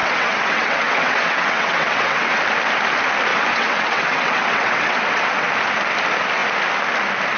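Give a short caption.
Audience applauding as a performer is introduced.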